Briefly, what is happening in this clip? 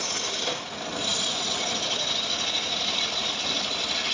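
Homemade circular saw bench ripping lengthwise through a teak log, a steady, continuous cutting noise with a few brief dips where the feed eases.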